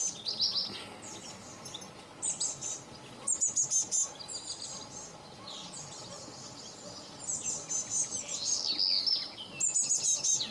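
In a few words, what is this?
blue tit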